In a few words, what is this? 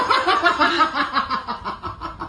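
laughter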